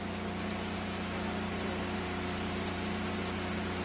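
Stick welding arc crackling steadily as a weld is run on structural steel, over a steady engine-like hum.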